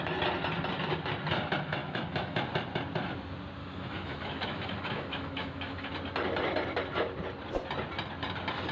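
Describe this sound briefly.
Heavy crawler excavator diesel engines running, with the rapid, steady hammering of a hydraulic rock breaker on an excavator breaking stone.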